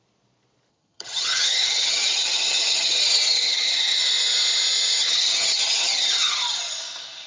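DeWalt sliding compound miter saw switched on about a second in, its motor whine rising quickly to full speed, then running steadily while cutting a bundle of five wooden slats at once. Near the end it is released and winds down, its whine falling in pitch.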